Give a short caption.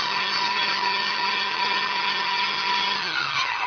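Electric meat grinder running steadily while mincing zucchini and bell peppers.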